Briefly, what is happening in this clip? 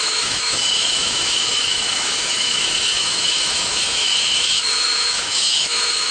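Bench belt-and-disc sander running at a steady pitch, with a steady whine over the motor noise, while a small wooden piece is pressed against the moving belt and sanded.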